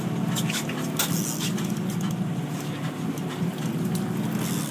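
Boat engine running steadily with a low, even hum, a few light clicks and knocks in the first second or two.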